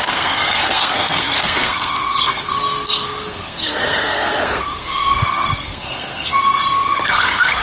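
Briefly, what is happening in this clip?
Small birds chirping repeatedly.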